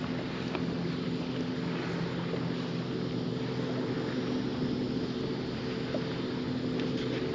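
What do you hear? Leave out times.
A boat's motor humming steadily, one held note with several overtones, over an even wash of wind and water noise.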